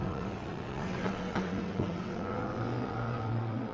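A motor vehicle engine running and revving, its pitch rising slightly in the second half, with two sharp clicks about a second and a half and two seconds in.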